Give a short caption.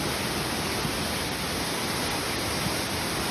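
Flash-flood water rushing and churning over rocks in a fast, swollen torrent: a steady, loud rush.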